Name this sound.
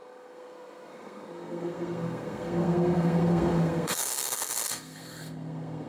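welder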